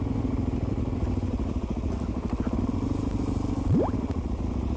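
Dual-sport motorcycle engine running steadily at low speed, heard from the rider's seat. Just before four seconds in there is one quick rising squeak.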